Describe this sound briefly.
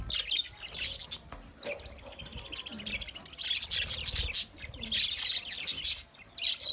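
A flock of budgerigars chirping and warbling, in busy bursts of chatter with many short clicks between.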